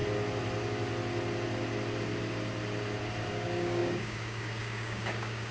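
Final chord of a grand piano ringing out softly for about four and a half seconds, then stopping as it is damped, leaving only a faint low hum.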